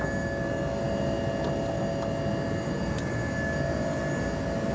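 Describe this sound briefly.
Rescue helicopter's turbine engine and rotor running steadily, heard from inside the cabin.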